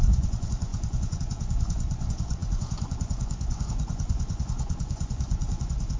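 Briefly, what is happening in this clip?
Linhai ATV engine idling steadily with an even putter.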